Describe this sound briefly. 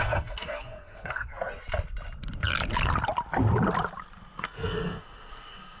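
River water splashing and gurgling in irregular surges, with a few sharp clicks.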